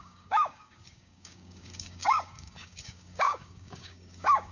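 Poodle barking: five short barks, roughly a second apart, with a longer pause after the second.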